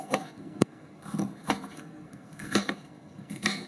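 Kitchen knife cutting a bitter melon into thick slices, the blade knocking on the chopping board about six times at an uneven pace.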